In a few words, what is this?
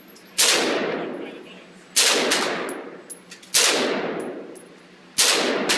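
rifle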